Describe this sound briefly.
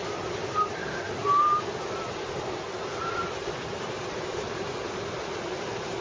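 River water rushing steadily.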